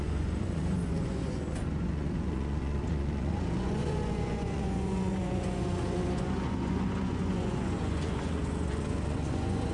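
Komatsu forklift's engine running steadily with a constant low hum while the hydraulic mast carries the riding platform. A wavering, gliding whine rides over it from about three and a half to seven and a half seconds in.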